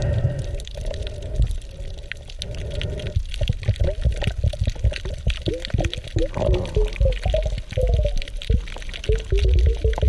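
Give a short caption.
Water rushing and bubbling against an underwater camera as a diver swims, in uneven surges.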